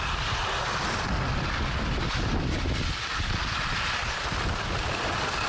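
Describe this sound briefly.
Wind buffeting the microphone of an action camera while skiing downhill, with the steady hiss of skis sliding over snow.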